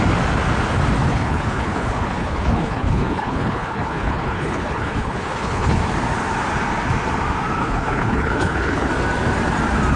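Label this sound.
fire engine siren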